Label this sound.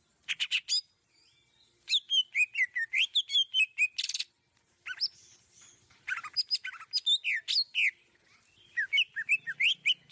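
leafbird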